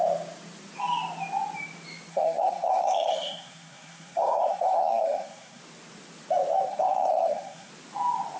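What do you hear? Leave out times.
Spotted dove (derkuku) cooing.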